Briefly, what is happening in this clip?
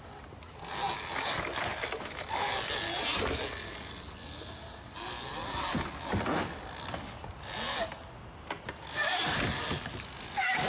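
Footsteps and rustling in dry leaf litter and twigs, in irregular crunchy bursts with a few sharp clicks.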